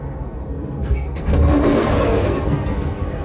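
Mall elevator machinery starting up: a click, then a surge of motor rumble about a second in that settles into a steady run.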